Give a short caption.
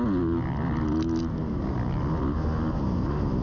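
Motocross bike engine running hard, its pitch rising and dropping back again and again as it accelerates and comes off the throttle.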